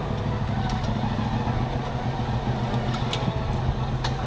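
Polaris RZR side-by-side's engine running at a steady drone while driving along a dirt trail, with a few light knocks.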